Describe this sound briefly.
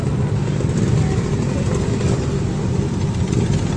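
A procession of many motorcycles, with a few cars among them, running at low speed in a steady mass of engine noise.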